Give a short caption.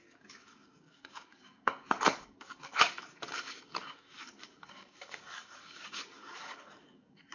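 Hands handling a phone's packaging and accessories: cardboard box parts, a coiled charging cable and a charger block knocking, sliding and rustling in irregular taps and scrapes.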